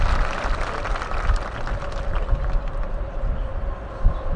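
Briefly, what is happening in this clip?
A large crowd applauding.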